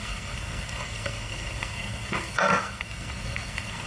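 Tuna filling sizzling gently in a frying pan while a metal spoon stirs it, with one sharp clack about two and a half seconds in.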